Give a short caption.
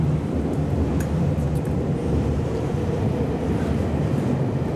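Train running over the elevated Nankai railway viaduct overhead.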